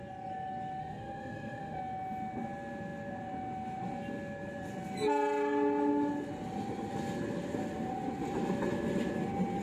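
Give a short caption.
Level-crossing warning bell ringing in a steady on-off pattern.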